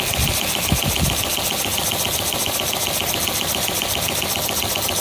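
1921 Empire B-30 toy steam engine running steadily, with a quick, even beat of about eight puffs a second.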